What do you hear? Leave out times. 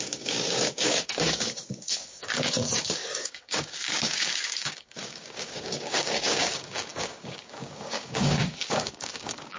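Clear plastic packaging bag crinkling and rustling in irregular crackles as it is pulled back off a foam-packed 3D printer, with an occasional thump.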